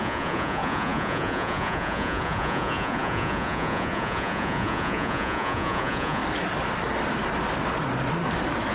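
Steady rushing of a fast-flowing river, an even wash of water noise with no change. A couple of faint clicks of a spoon against a metal pot sound over it.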